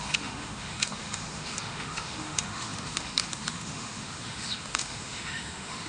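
Close-up eating sounds from a person chewing and sucking meat off a roasted duck drumstick: irregular lip smacks and mouth clicks, roughly two a second.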